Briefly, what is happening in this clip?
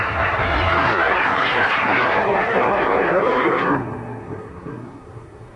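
Dassault/Dornier Alpha Jet's twin Larzac turbofans running at full power as the jet takes off and climbs past.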